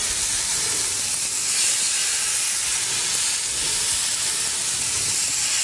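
Chicken tenders in an orange-juice marinade searing in a hot skillet: a steady sizzle and hiss.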